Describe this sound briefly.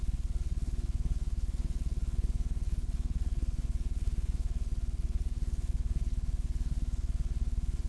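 Steady low electrical hum and buzz from the tape playback over a blank, black stretch of an old VHS tape.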